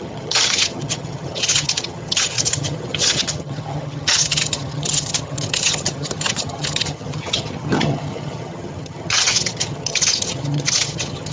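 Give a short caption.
Slime being squeezed, stretched and pressed by hand: a run of sticky crackles and clicks.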